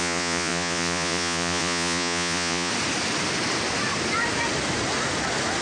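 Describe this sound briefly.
Floodwater rushing through a breach in an earthen embankment: a steady, unbroken rush of churning muddy water cascading over the broken bank.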